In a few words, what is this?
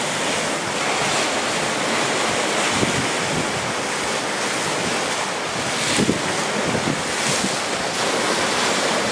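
ocean waves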